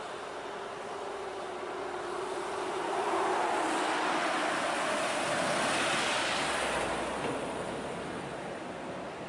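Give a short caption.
Heavy highway traffic passing close by.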